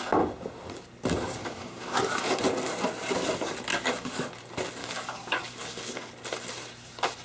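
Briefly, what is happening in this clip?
Plastic packaging crinkling and cardboard boxes being handled during unboxing, with irregular rustling and scattered knocks and clicks.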